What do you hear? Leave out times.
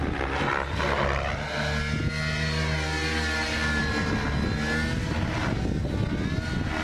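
Electric 700-size RC helicopter (Assault 700 DFC, Align motor) spooling up and flying.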